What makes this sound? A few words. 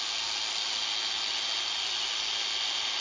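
angle grinder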